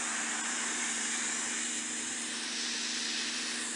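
Ryobi 1600 psi electric pressure washer running, a steady motor-and-pump hum under the loud hiss of its high-pressure water jet spraying onto a wooden picnic-table bench.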